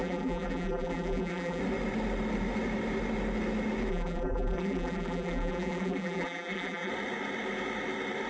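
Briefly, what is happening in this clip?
Steady in-cockpit noise of an F-15 fighter jet in flight: engine and airflow running loud and even.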